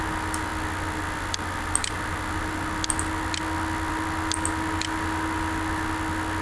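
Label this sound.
computer mouse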